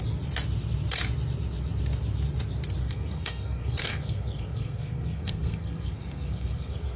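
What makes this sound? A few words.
camera shutter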